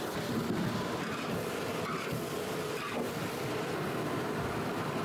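Diced half-fat pork sizzling steadily in hot oil in a large wok as it is fried to release its aroma.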